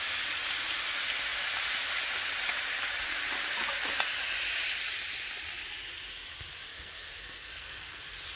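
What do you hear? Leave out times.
Thin slices of pork neck sizzling in a frying pan.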